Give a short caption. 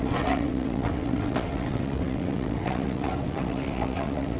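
Steady low hum with a few faint, irregular clicks.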